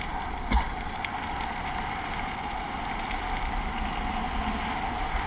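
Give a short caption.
Steady rolling noise of bicycle tyres on a gravel trail, mixed with wind noise.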